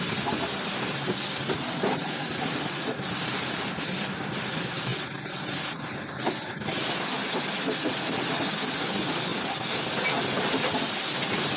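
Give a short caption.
Compressed-air paint spray gun hissing steadily as it sprays.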